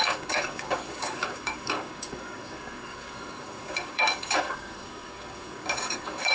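Wooden spatula stirring chicken curry in a metal saucepan, clicking and knocking against the pot in short bursts, loudest about two thirds of the way in and near the end.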